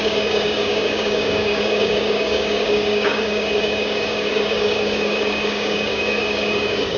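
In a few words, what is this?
blender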